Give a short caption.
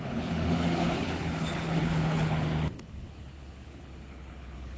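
Heavy diesel dump trucks driving on a dirt haul road, their engines running under load, with the sound changing abruptly several times at cuts.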